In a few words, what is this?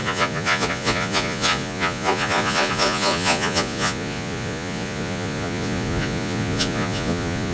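knocking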